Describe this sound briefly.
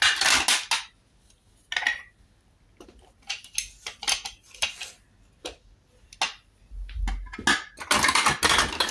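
Hard plastic marble run pieces clattering and clicking against each other as they are picked through and fitted together, in irregular bursts of rattling with short pauses between.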